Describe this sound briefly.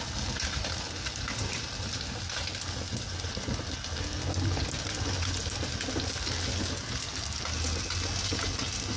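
Wood fire burning under grilling fish, crackling with irregular sharp pops over a low steady hiss.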